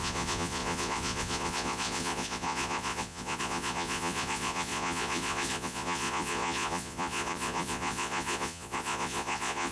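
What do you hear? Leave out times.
Saw-tooth back spine of a SOG SOGfari 13-inch machete sawing back and forth through a fallen tree limb: a continuous rasp of teeth in wood, stroke after stroke, with a few short pauses.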